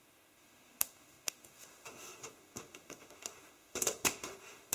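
Plastic LEGO Technic parts clicking and snapping together as pins and axles are pressed into place, with handling rustle between the clicks. There are sharp single clicks about one and one and a half seconds in, then a denser, louder cluster about four seconds in and one more click near the end.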